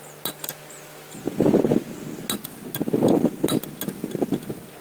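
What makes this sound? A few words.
center punch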